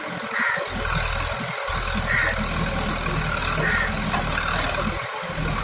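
Diesel engines of a backhoe loader and a Swaraj 744 FE tractor running steadily while the backhoe swings its bucket over the tractor trolley to load soil. The low engine hum fills in about a second in.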